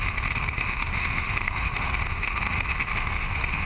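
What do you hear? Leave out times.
Steady wind rush and road noise from a car driving at a constant speed, heard through a microphone mounted outside the body beside a front wheel, with tyre and engine rumble underneath. It holds an even level with no gear changes or revving.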